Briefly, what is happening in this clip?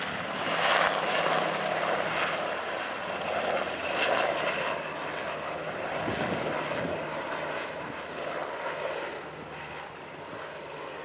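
Sikorsky UH-60 Black Hawk helicopter flying low.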